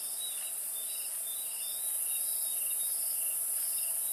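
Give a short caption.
Night chorus of crickets.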